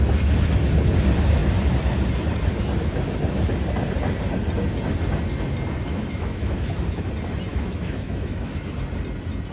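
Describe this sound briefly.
Mixed freight train cars rolling past.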